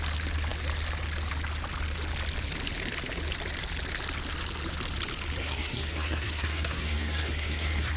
sonntag nachmittags am wasser - brunnen - spielgelände. kinder und erwachsene, dichtes treiben.
soundmap nrw: social ambiences, art places and topographic field recordings